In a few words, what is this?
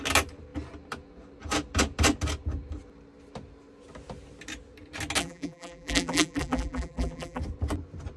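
hand tools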